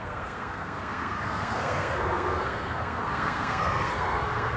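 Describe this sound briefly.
Highway traffic passing close by: tyre and engine noise over a steady road hiss, with about five vehicles going past one after another, each swelling and fading away.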